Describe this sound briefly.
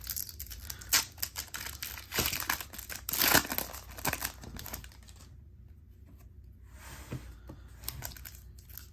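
Hands flipping through and handling a stack of 1993 SkyBox trading cards.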